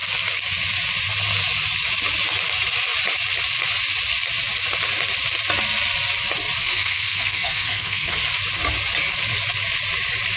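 Sliced red onions, curry leaves and cumin seeds sizzling steadily in hot ghee, stirred with a wooden spatula, with scattered light clicks of the spatula against the pot.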